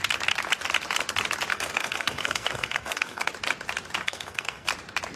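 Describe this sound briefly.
Audience applauding.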